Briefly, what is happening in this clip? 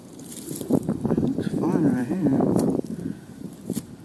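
Dry grass and weed stems rustling and crackling close to the microphone, with many scattered small clicks and a few louder, muffled stretches as the plants brush past.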